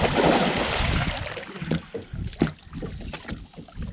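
Water splashing as a landing net holding a northern pike is dipped into the lake to release the fish, loudest in the first second or so. A few light knocks follow.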